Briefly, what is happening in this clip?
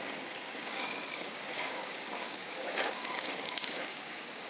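DHC2000 oxyacetylene torch flame hissing steadily while gas-welding a chromoly tube joint with filler rod.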